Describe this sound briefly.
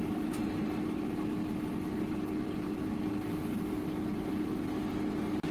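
Ninja air fryer running mid-cook, its fan blowing with a steady, unchanging hum.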